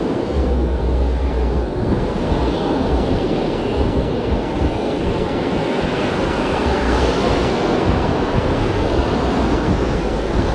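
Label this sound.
surf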